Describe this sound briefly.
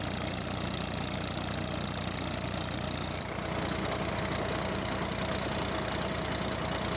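A Massey Ferguson tractor's diesel engine running steadily under load, turning a tubewell pump through its PTO shaft and wooden pulley. Water gushes from the pump's outlet pipe into a brick tank.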